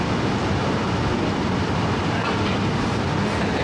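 Steady low rumble and hiss of room background noise, with one faint click about two and a half seconds in.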